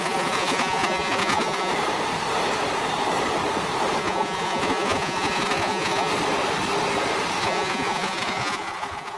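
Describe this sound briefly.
Express train's passenger coaches passing close at about 110 km/h, a loud rushing rumble of wheels running over the rails.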